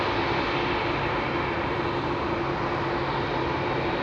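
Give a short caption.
Boeing 787-8 airliner's turbofan engines running steadily as it taxis close by.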